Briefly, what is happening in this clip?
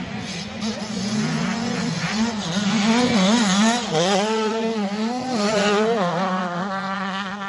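85cc two-stroke motocross bikes revving hard through the gears as they race round a sand track, their pitch climbing and falling again and again as riders open and close the throttle.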